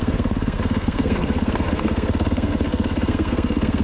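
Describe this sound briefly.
Dirt bike engine running as the bike is ridden along a trail.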